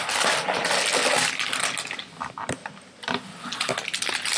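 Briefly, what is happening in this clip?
A clear plastic bag crinkling and crackling as it is handled and squeezed.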